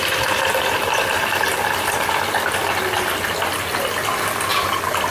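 Water pouring steadily from a new aquarium pump's outlet hose into a plastic measuring jug, filling it during a timed flow test of the pump.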